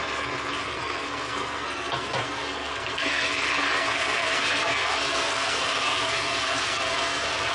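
Ginger-garlic paste sizzling in hot oil and ghee in a frying pan, being fried until light brown. The sizzle gets louder about two and a half seconds in, once a spatula starts stirring it, just after two light knocks.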